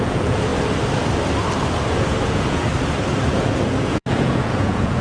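Cars rolling slowly past one after another, a steady engine and exhaust rumble mixed with a noisy wash. The sound cuts out for an instant about three and a half seconds in.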